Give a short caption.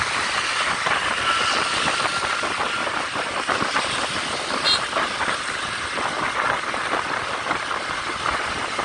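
Steady wind rush over the microphone of a moving motorbike, mixed with the running of motor scooter engines.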